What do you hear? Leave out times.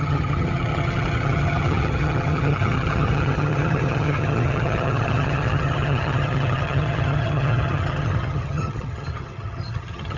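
John Deere 5310 tractor's three-cylinder diesel engine running steadily while pulling a reversible mould-board plough through dry soil.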